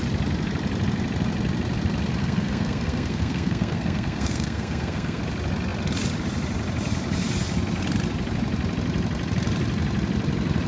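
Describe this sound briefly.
Small Howard 2000 ride-on garden tractors going past one after another, their engines running steadily at low speed.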